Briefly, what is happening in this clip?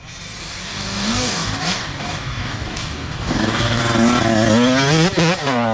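Youth dirt bike engines revving up and down as riders pass one after another, the pitch rising and falling with throttle and gear changes.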